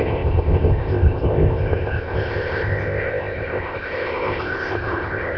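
Steady low rumble of a freight train running away into the distance.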